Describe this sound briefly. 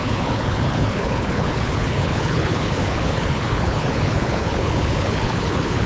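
Waterfall rushing steadily close by, slowly growing louder.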